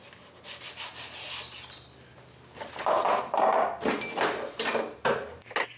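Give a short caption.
Hands working on a small wooden model boat hull at a workbench, with tape and a paintbrush.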